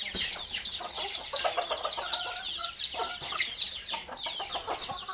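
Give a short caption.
A flock of free-range chickens clucking as they feed, over a constant chorus of short, high, falling chirps.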